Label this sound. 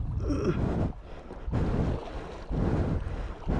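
water splashing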